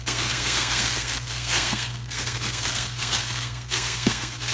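Thin plastic shopping bag rustling and crinkling as hands pull and fold it, in several swells with short pauses between.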